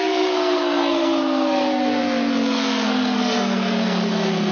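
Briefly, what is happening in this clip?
Federal Signal Thunderbolt 1003 rotating mechanical siren sounding a fire signal.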